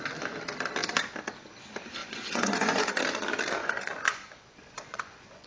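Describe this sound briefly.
Rustling noise and a small plastic toy ball rolling across a tiled floor.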